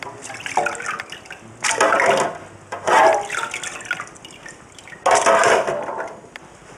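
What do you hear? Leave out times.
Cleaning liquid splashing and dripping in a parts washer tub, with metal parts soaking in a wire basket, in four or five short bursts.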